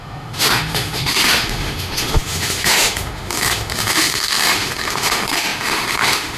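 Scissors cutting and picking at the plastic packing tape on a cardboard parcel, the tape crinkling and tearing in irregular scratchy strokes.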